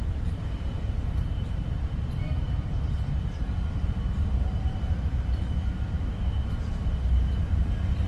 Paseo 21 de Mayo, Valparaíso, Chile - harbour ambience from above
Valparaiso, near elevator at Artilleria, harbor ambience heard from above
(Sony PCM D50, DPA4060)